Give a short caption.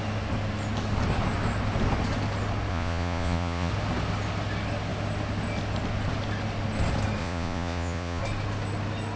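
Volvo B7RLE single-deck bus heard from inside the saloon: the rear diesel engine runs with a steady low drone under road noise as the bus travels and slows for a stop.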